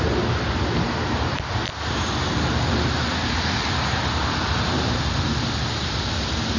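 Wind in leafy trees: a steady rustling hiss with a low rumble, under a faint steady high-pitched tone. Two sharp clicks come close together a little under two seconds in.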